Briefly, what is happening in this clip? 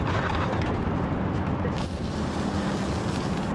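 MIG welder in use on steel: the arc sputters and crackles in short runs over a steady low electrical hum.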